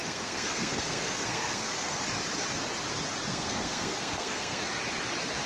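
Fast-flowing floodwater rushing over rocks: a steady, even rush of white water.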